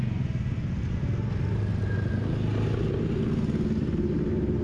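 Steady engine and road noise from a moving open-air tram, with small motorcycles riding past close by.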